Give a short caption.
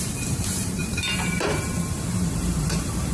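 Broccoli and red onion sizzling in a wok, stirred and tossed with a metal spatula, with a few sharp clinks of the spatula against the pan.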